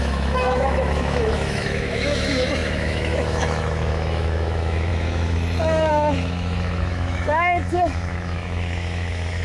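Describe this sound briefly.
Road traffic outside: a steady low rumble.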